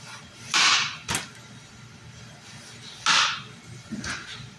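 Kitchen knife slicing through an eggplant and knocking against a wooden cutting board: a sharp knock a little over half a second in, another half a second later, a third near three and a half seconds in, and a fainter one soon after.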